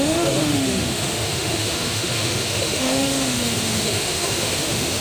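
Water from a fountain spraying and splashing steadily into a shallow koi pond, with faint voices in the background.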